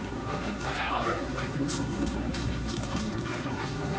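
Rottweiler whining, with a short high whine about a second in.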